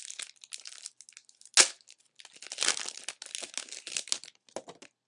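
Foil trading-card pack wrapper being torn open and crinkled in the hands, with a sharp rip about one and a half seconds in.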